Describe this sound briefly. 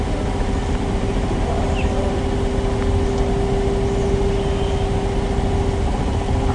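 Steady low rumble with a constant mechanical hum, like distant traffic or machinery.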